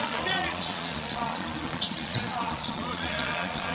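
Basketball game sounds on a hardwood court: a ball bouncing, scattered knocks and a few short high sneaker squeaks.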